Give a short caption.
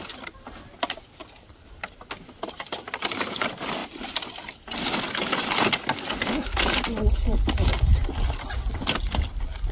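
Dry firewood branches knocking and clattering as they are pulled from a pile and gathered into armloads.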